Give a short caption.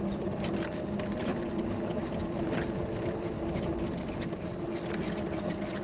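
A motor running at a steady pitch, with scattered faint clicks.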